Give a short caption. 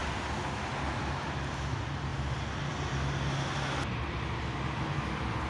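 Road traffic noise.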